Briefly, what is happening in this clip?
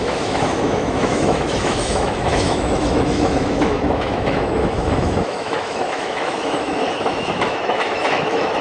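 Blue passenger coaches of an Indian Railways express running past at speed, with steady rail noise and wheels clattering over the rail joints.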